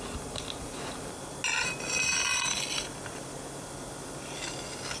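A metal kitchen utensil scrapes against a hard surface with a bright metallic ring for about a second, about one and a half seconds in. A few soft taps come before and after.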